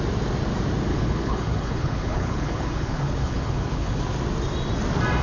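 Steady noise of busy city street traffic, with a short high pitched tone about five seconds in.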